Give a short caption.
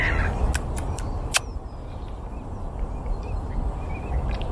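Water birds calling now and then.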